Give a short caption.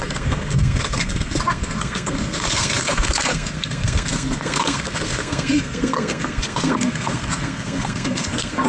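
Irregular clacks and knocks of stones being picked up off muddy ground and dropped into small plastic toy wheelbarrows, with a few short bird chirps.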